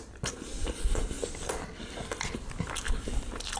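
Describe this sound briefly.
Close-miked chewing and wet mouth sounds of a person eating butter naan with butter chicken gravy, with short smacking clicks all through.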